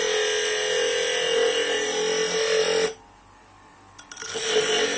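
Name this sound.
bench grinder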